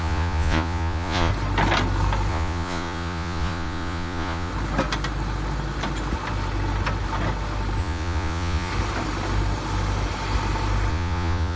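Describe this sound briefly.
A steady low engine-like hum.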